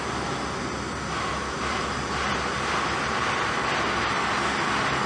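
Steady rushing noise that grows slightly louder, with no clear pitch or rhythm.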